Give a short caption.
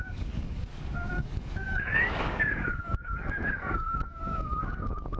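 Airflow rushing over a camera riding on a Bird of Time sailplane in unpowered gliding flight, with a high whistle from the passing air that wanders slowly up and down in pitch.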